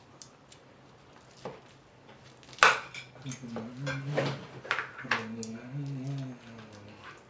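A slotted metal spatula clinks and scrapes against a glass baking dish as a portion of casserole is cut and lifted out, with the sharpest clink about two and a half seconds in. Someone hums quietly over the second half.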